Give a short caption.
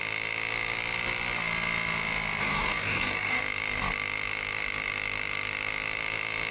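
Single-cylinder Honda GX200-clone go-kart engine racing flat out.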